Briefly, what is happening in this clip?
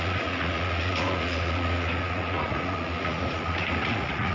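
Komatsu hydraulic excavator's diesel engine running steadily under load, with a steady high tone over it and scattered short cracks and knocks as the bucket works through felled branches.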